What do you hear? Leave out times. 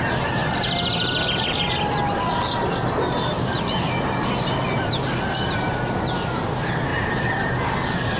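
Forest ambience: many birds chirping and calling over a steady background hiss, with a few longer gliding calls mixed among the rapid short chirps.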